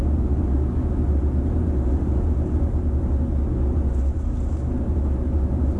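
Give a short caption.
Steady in-cabin road and drivetrain rumble of a 2021 Toyota Tacoma TRD Off Road pickup cruising on a highway.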